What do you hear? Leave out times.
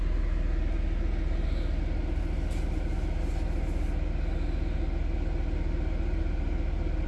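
A steady low mechanical drone, like a motor or engine running.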